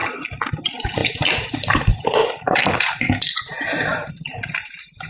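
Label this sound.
fried food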